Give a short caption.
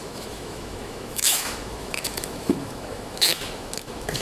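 Black plastic garbage bag crinkling in short, scattered bursts as it is folded and pressed around a cardboard box, over a steady background hiss.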